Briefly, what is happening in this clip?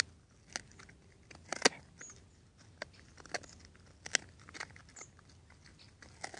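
Dog gnawing a bone: irregular sharp cracks and crunches of teeth on bone with chewing in between.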